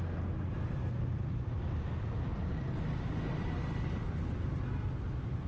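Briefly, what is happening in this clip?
Riding a motorcycle through city traffic: a steady heavy rumble of engine and wind.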